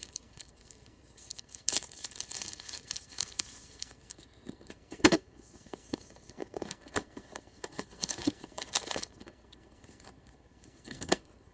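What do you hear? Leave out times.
Foil-wrapped Elite Extra Edition trading card packs handled by hand: the wrappers crinkle, with scattered sharp taps and knocks as packs are set down and squared into a stack.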